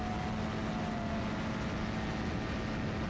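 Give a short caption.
Gyrocopter's engine and pusher propeller running steadily at high power, heard from the open cockpit with rushing air.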